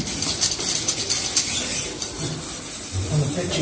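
Small wheeled robot driving across the arena board with a barrel in its gripper: a steady rasping rub of its drive motors and wheels, crossed by fine ticks.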